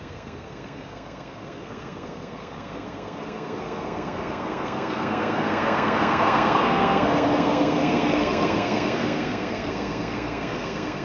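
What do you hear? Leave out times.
A vehicle passing by.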